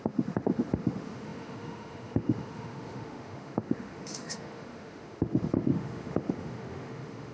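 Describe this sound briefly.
Distant fireworks display heard from about two miles away.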